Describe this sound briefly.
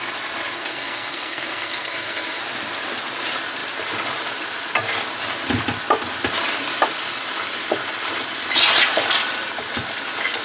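Lamb karahi masala sizzling in a metal karahi pan on a gas stove as it cooks down.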